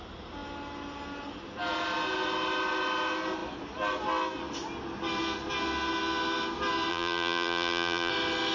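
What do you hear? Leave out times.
Semi-truck air horns blowing long, chord-like blasts, one horn after another.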